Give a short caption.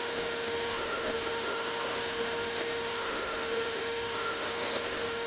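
Black+Decker electric hand mixer running, its beaters whipping mashed potatoes in a metal pot.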